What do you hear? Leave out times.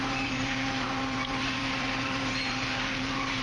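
Automatic car wash running: rotating wash brushes spinning and throwing water, over a steady machine hum.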